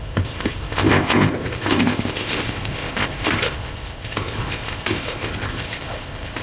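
Dry fallen leaves crunching and rustling in irregular bursts as a hand-pulled, loaded wheeled cart, footsteps and running dogs move through the leaf litter.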